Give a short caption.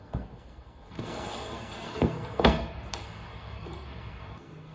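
Light knocks and rubbing of plywood parts being handled and fitted together as the hinged motor plate goes into the wooden box and the table top is pressed shut.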